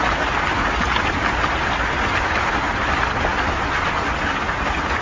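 Steady roar of fast-flowing floodwater rushing through a street.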